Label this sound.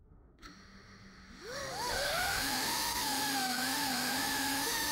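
drone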